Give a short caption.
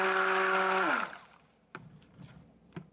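Immersion stick blender running steadily in soap batter.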